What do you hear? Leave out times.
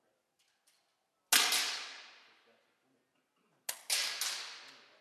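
Daystate Redwolf .177 PCP air rifle shots firing heavy pellets.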